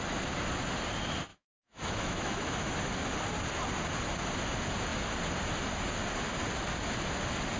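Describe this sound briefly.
Fast mountain river rushing over rocks and rapids.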